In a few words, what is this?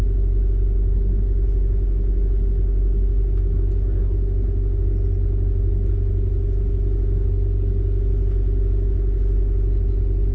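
boat engine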